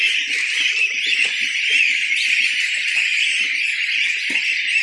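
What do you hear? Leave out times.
A large flock of young goslings peeping together in a continuous high-pitched chorus. Underneath are soft rustling and knocks from grass feed being mixed by hand in a plastic bucket.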